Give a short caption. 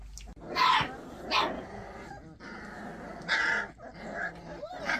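Young puppies yipping and barking in play.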